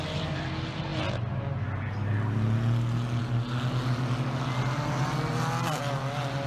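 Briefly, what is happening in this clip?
GT4 racing cars passing one after another at race speed, engines revving hard and changing gear, the pitch rising and falling as each goes by. There are several louder passes.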